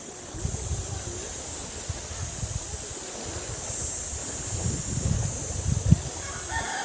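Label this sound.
rooster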